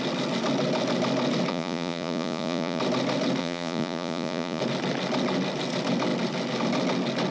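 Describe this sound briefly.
Teleprinter printing.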